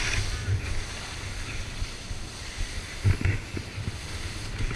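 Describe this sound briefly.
Wind rumbling on the microphone of a skier's camera, with the hiss of skis carving the snow swelling on the turns.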